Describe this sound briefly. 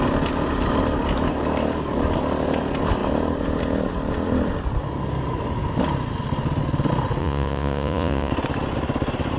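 Enduro dirt bike engine running under changing throttle while riding a trail, its pitch stepping up and down.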